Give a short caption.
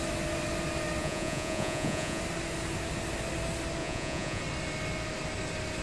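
Foundry pouring machine and molding line running.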